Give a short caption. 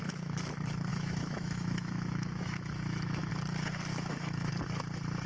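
Quad (ATV) engine running at a steady pitch while towing sleds through snow, under a constant rushing noise.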